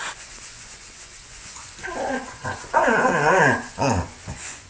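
Dog vocalizing in play while mouthing a shoe: a wavering, whine-like pitched call starting about two seconds in and lasting about two and a half seconds, sliding down in pitch near the end.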